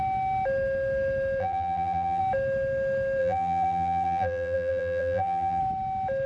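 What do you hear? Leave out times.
Railway level-crossing warning alarm sounding a steady two-tone high-low signal.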